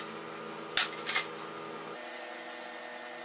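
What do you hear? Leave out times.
Thin stainless steel sheet handled on a steel workbench: a few short, sharp metallic clicks and taps as the pieces are set down and shifted, over a steady background hum.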